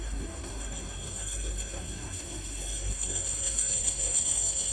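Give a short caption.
Train rolling past with a low rumble and a steady high-pitched squeal of wheel flanges against the rail.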